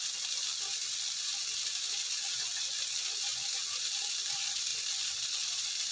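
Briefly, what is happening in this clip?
Beef and steamed eggplant pieces sizzling steadily in oil in a nonstick wok as they sear.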